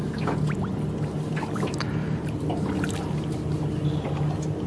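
A boat engine idling with a steady low hum, with a few light water splashes and slaps as a large flathead is held in the water beside the aluminium hull.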